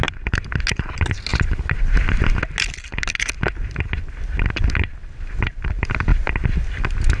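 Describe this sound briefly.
Dry grass stems crackling and scraping against a dog-harness action camera as an English Springer Spaniel runs through tall grass.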